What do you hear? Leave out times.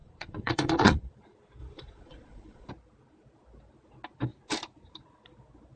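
Clicks and rattles of a UNIS tbm de luxe portable typewriter's top cover being lifted and set back into place by hand.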